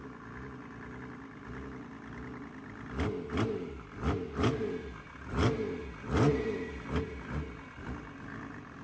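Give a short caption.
Mercedes OM606 straight-six diesel crate engine with an HX40 turbo, running on a cardboard-tube test exhaust, revved in quick throttle blips by hand at the injector pump.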